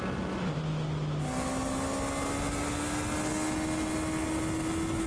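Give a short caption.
Motorcycle engines heard from on board while riding. The pitch climbs under acceleration and drops in steps at each gear change, with wind hiss in some stretches.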